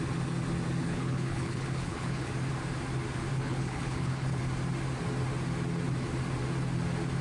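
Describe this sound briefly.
Steady hum of an airliner cockpit with the aircraft powered: equipment and ventilation fans giving an even hiss over a low, multi-toned drone that does not change.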